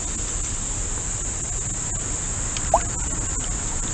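Insects in the streamside trees trilling steadily, high-pitched, over a low background rumble, with a few faint clicks and one short rising squeak about three seconds in.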